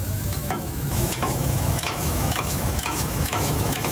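Food frying and sizzling, stirred or scraped with quick repeated strokes about three a second.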